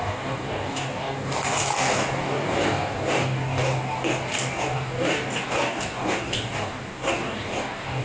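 Biting and chewing crisp raw cucumber: a run of small crunches, about two a second, starting about one and a half seconds in.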